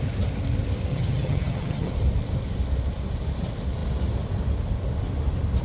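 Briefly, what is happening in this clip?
Inland cargo ship's engine running with a steady low drone as the vessel moves slowly ahead, over a steady rush of water splashing from an outlet in the hull and churning behind the ship.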